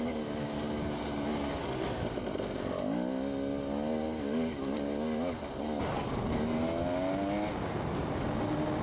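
Husqvarna 300 two-stroke dirt bike engine under way on a dirt trail. The revs rise and fall with the throttle, climbing in pitch about two and a half seconds in and again about six seconds in.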